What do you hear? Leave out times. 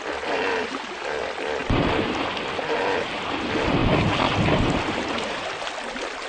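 Water splashing and churning as a hippopotamus moves through a river.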